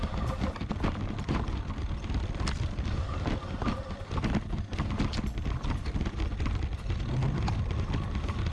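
Electric mountain bike riding along a forest dirt trail: wind buffeting on the action camera's microphone, with frequent clicks, knocks and rattles as the knobby tyres roll over roots and stones.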